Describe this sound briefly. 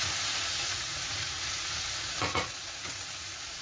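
Chopped onion, tomato and green capsicum sizzling steadily in a non-stick frying pan as they are stirred with a spatula.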